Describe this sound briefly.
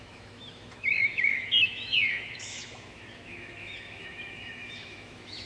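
Birds chirping in bursts of quick, high chattering notes, with a faint steady low hum underneath.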